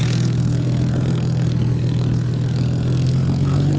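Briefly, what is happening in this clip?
Supermarine Spitfire's Rolls-Royce Merlin V12 engine and propeller running steadily.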